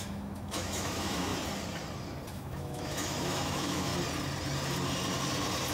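Small vehicle engine idling with a steady low hum, most likely the Frandee SnoShu snowcat's engine running before it moves off the trailer.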